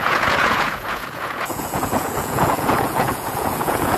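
Wind buffeting the camera microphone of a bicycle coasting downhill: a rough, fluttering rumble with hiss, with a sudden change in the hiss about one and a half seconds in.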